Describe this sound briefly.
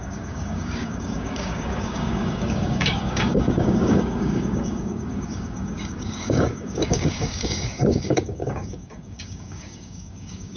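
A few sharp metal clinks and knocks from the rear suspension being jacked into line with the shock absorber, over a steady high-pitched insect chirring.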